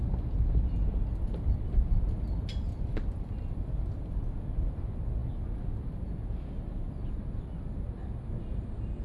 Bitan Rd., Xindian Dist., New Taipei City - Thunder sound
Bird calls, Thunder, Traffic Sound
Xindian District, New Taipei City, Taiwan